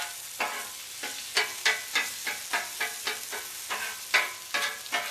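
Metal spatula striking and scraping across a flat-top griddle, about three strokes a second, each with a brief metallic ring. Underneath is the steady sizzle of eggs frying on the hot plate.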